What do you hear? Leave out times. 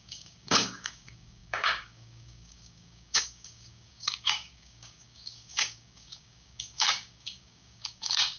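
About a dozen sharp, irregular clicks and sticky pops from a plastic toy capsule packed with clear slime as it is opened and the slime is pulled free of the plastic.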